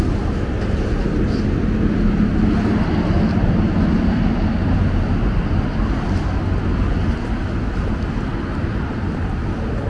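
Steady low rumble of distant road traffic, swelling slightly a couple of seconds in.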